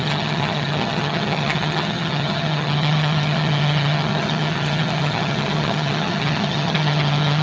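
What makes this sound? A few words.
tractor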